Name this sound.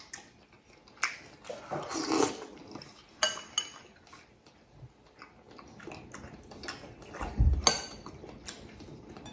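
spoon and bowl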